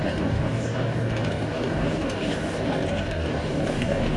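Volvo B9TL double-decker bus heard from inside the lower-deck saloon: a steady drone of the engine and cooling fan, with scattered light rattles and creaks from interior panels and fittings.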